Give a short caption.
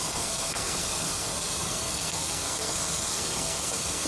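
A handful of sharp, widely spaced clinks of a fork against a cast iron skillet as food is eaten from it, over a steady low hiss.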